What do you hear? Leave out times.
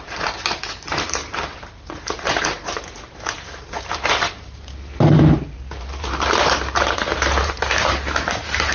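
Scissors snipping open a plastic poly mailer, with the plastic crinkling.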